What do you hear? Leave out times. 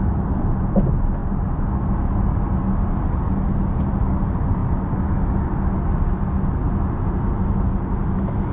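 Interior cabin noise of a Citroen C5 Aircross plug-in hybrid cruising at motorway speed: a steady roar of tyres and wind with a low hum underneath.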